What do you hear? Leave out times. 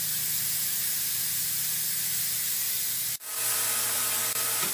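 Dairy milk-house machinery running: a steady, even hiss over a low hum, from the milking system and bulk-tank equipment while milk flows into the receiver jar.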